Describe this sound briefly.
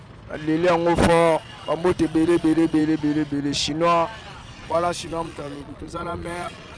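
A man speaking, with a steady engine hum from vehicles underneath.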